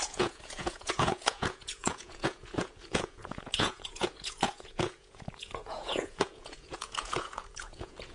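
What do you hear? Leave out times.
Ice being bitten and crunched in the mouth close to the microphone: dense, irregular cracks and crunches of breaking ice with chewing between bites.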